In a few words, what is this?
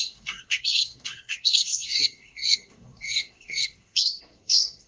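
long-tailed shrike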